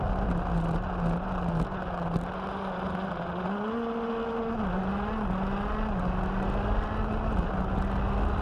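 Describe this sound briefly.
Go-kart engine heard from on board, running at high revs with the pitch rising and dipping.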